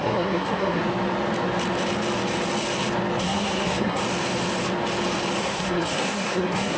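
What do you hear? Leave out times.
Workshop dust collector running with a steady whine.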